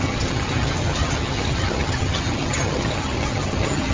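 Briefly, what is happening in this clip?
Rain hitting a car's windshield and roof, heard from inside the cabin while driving at freeway speed, over a steady low road rumble. Scattered drop ticks on the glass.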